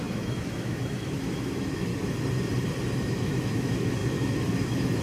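Steady machine hum of running workshop machinery: a constant low drone under an even rushing noise, unchanging throughout.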